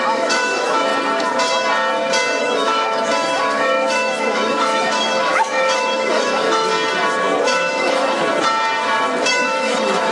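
Church bells pealing in repeated, overlapping strokes, each note ringing on, with a crowd talking underneath.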